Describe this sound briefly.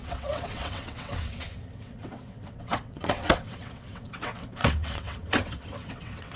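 Gloved hands handling trading cards and cardboard card boxes: a quiet stretch with a faint low hum and a few soft clicks.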